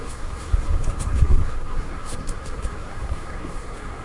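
Paintbrush and fingertips rubbing acrylic paint across sketchbook paper: a soft scratchy brushing with a few light ticks. There are low bumps about a second in, the loudest moment, as the hand presses on the pad.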